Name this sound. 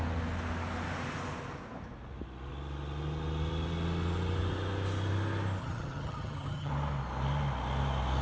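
truck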